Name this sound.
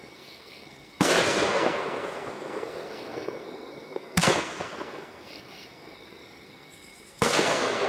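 fireworks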